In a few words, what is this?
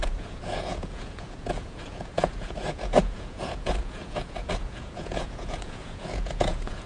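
knife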